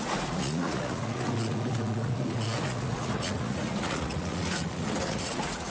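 A four-wheel drive's engine revving up about half a second in and then holding at high revs as it pushes through a muddy water hole. Muddy water splashes and slaps against the body and windscreen, heard from inside the cabin.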